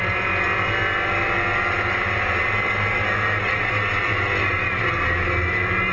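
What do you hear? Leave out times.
Porsche 944 race car's four-cylinder engine running hard under racing load, heard loud from inside the stripped cabin, its pitch rising and dropping repeatedly as it accelerates and shifts.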